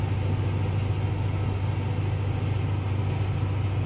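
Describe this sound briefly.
A steady low mechanical hum that holds an even level throughout, with faint higher steady tones above it.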